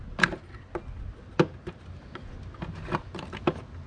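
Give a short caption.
Scattered sharp plastic clicks and knocks as the spring clips of a car's air filter box are unfastened and the plastic lid is worked loose.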